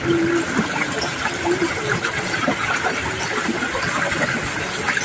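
Steady rushing of water flowing along a small irrigation channel.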